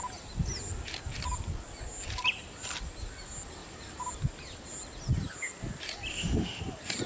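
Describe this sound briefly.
Outdoor grassland ambience with birds calling.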